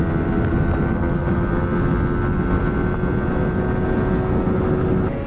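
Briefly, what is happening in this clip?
Yamaha R15 V4 motorcycle's single-cylinder engine running at steady cruising speed, with road and wind noise. The engine note creeps up in pitch.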